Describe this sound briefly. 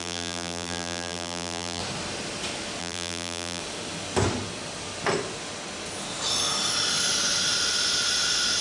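CNC router's spindle and disc automatic tool changer during a tool change.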